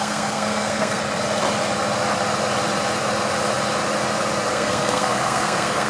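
Pickup truck engine idling nearby: a steady low hum over an even hiss, unchanging throughout.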